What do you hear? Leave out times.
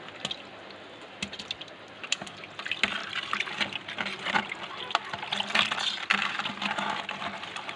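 Water sloshing, splashing and dripping in a plastic bucket as a metal mesh strainer holding live catfish is dipped in and lifted out, the fish thrashing.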